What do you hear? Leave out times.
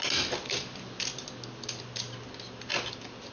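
Utility knife trimming the edges of a leather holster blank on a wooden board: irregular sharp clicks and taps as the blade cuts through and knocks against the board, over a faint low hum.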